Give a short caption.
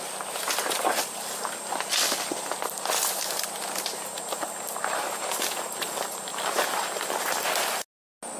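Footsteps moving quickly through dry leaves and undergrowth, with irregular crackles and snaps of twigs.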